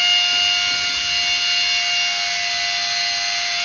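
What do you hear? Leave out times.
Small electric hoist motor of a handmade model tower crane running with a steady whine.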